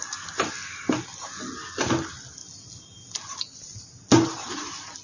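Spatula stirring thick semolina kesari in a nonstick kadai, with irregular scrapes against the pan and a light sizzle from the ghee just added.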